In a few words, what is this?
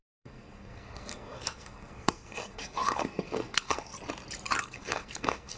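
ice chewing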